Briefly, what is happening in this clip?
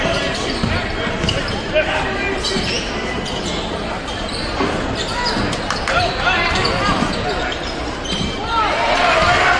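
Gym game sounds: a crowd talking and calling out in a large, echoing hall, with a basketball being dribbled on the hardwood court and short knocks throughout.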